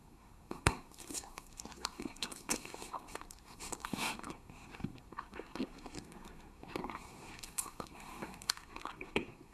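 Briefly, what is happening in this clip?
Bubblegum chewed right up against a microphone: irregular wet mouth clicks and smacks.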